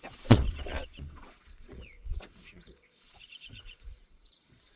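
Songbirds singing repeated short trills, with a loud thump about half a second in and a few lighter knocks after it.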